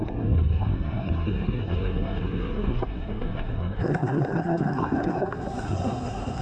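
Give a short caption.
Underwater noise picked up by a dive camera: a steady, muffled wash of water sound.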